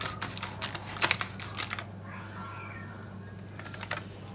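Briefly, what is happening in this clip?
A drinking glass pressed down through thin sponge cake on a baking tray, its rim making scattered light clicks and taps.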